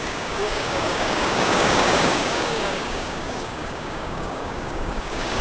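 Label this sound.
ocean waves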